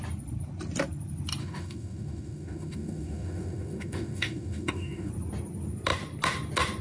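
Five sharp knocks with a short ring, about three a second, near the end, as a small engine's aluminium flywheel is fitted onto its crankshaft; a few light clicks of metal parts being handled before them.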